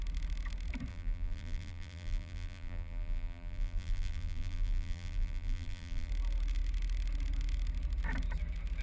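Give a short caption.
Steady low rumble of an inflatable rescue boat under way, its outboard running and wind buffeting the bow-mounted camera, with a few knocks of water slapping the hull.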